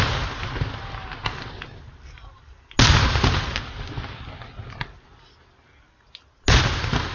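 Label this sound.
fireworks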